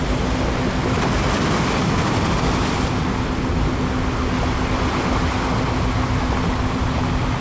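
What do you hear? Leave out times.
Ocean surf.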